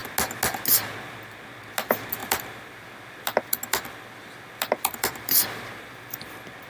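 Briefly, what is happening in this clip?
Typing on a computer keyboard: short bursts of a few quick key clicks, with pauses between them.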